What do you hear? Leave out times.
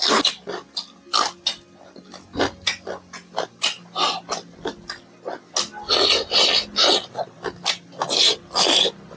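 Close-miked chewing and mouth smacking of a person eating rice and pork with his hands.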